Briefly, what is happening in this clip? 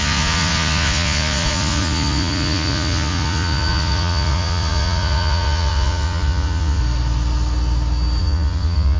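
Electric 600-size scale RC helicopter in flight: steady whine of the brushless motor and rotors, its pitch bending slightly as it moves.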